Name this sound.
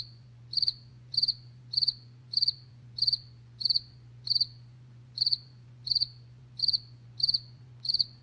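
cricket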